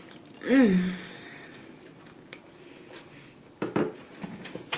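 A short hummed "mmm" from someone eating about a second in, its pitch rising then falling. Later a metal spoon clicks against a plate as it is set down, a few clicks around four seconds and one more near the end.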